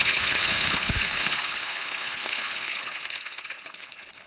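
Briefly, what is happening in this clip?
Reciprocating saw running at its lowest speed setting, shaking a bolted steel test jig so that it clatters rapidly.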